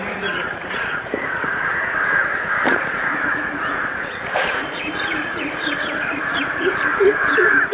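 Birds calling over and over in the open air, many short calls overlapping, with a run of lower repeated notes in the second half.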